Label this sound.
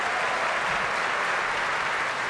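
applause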